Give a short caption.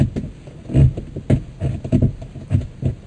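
Plastic air-conditioning vent of a Toyota dashboard being worked loose and pulled out by hand: irregular plastic clicks, rattles and knocks.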